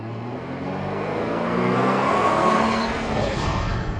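A Jaguar F-Pace 20d diesel SUV driving past: engine hum and tyre noise build to a peak about two and a half seconds in, then begin to fade near the end.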